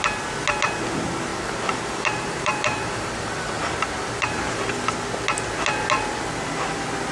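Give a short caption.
A cat's claws clicking and snagging on looped carpet as it moves and swats: about a dozen sharp ticks at irregular intervals, some single and some in quick pairs or threes.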